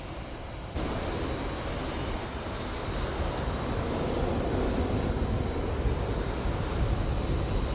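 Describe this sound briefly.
Boeing 747-8's four GEnx turbofan jet engines running as the airliner moves on the ground before take-off. It is a steady jet noise with a faint high whine that grows gradually.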